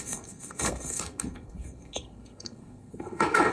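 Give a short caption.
Folding pocket knife slitting the plastic shrink-wrap on a Blu-ray box set.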